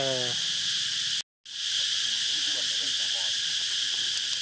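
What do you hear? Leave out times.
Steady high drone of a forest insect chorus.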